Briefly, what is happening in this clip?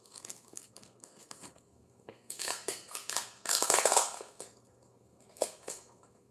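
Wide adhesive tape being pulled off the roll and torn in a series of short noisy strips, the longest and loudest in the later part, with paper crinkling as the tape is pressed onto it.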